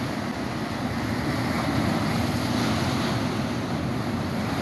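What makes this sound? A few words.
ocean waves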